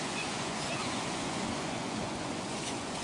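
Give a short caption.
Ocean surf breaking and washing up the shallows in a steady hiss of foam and water.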